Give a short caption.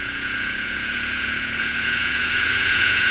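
Motorcycle engine running on the move, mixed with steady wind rush.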